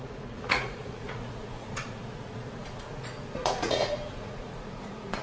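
A few sharp, irregularly spaced clinks and knocks of kitchenware over a steady low background hum.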